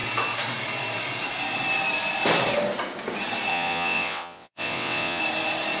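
Electric drive motor and gearbox of a 6-volt ride-on toy quad, whining steadily as it drives its plastic wheels over a wooden floor. There is a brief clatter about two and a half seconds in. The motor cuts out for a moment about four and a half seconds in, then starts again.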